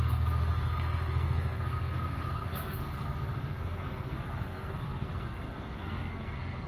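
Trinity Railway Express diesel commuter train pulling away, its low rumble fading steadily as it recedes.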